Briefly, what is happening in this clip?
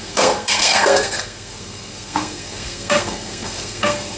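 A wooden spatula stirring chunks of potato and cauliflower in a kadai.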